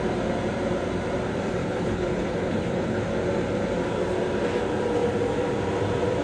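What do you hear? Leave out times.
Steady interior noise of an M7 electric railcar, heard inside its small restroom: a low rumble under a constant hum of several tones.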